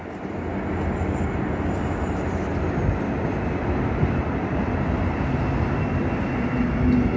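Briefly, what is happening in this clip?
Transperth electric multiple-unit train running along the station platform.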